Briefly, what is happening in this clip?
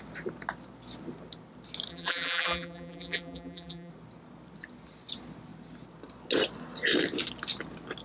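Close-miked eating sounds: a sauce-covered lobster tail being handled and its shell pulled apart.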